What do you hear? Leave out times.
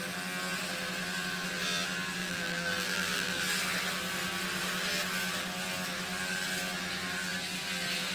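Electric dog hair clipper running with a steady buzzing hum as it shears the long fur on a dog's leg.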